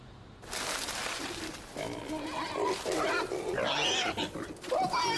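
An animal calling: a run of short calls that waver in pitch, starting about two seconds in and getting louder toward the end, over a rustling background that begins suddenly about half a second in.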